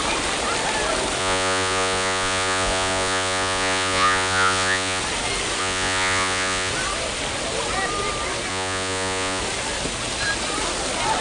La Villette, Paris, France - Kids playing in the Fountain
Fontaine place de la Rotonde de la Villette, Paris, (Jaurès)
Kids playing in the fountain on a hot summer day.